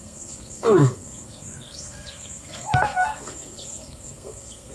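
Small birds chirping faintly in the background. About a second in a man gives a short, falling grunt of effort, and near three seconds there is a single sharp click.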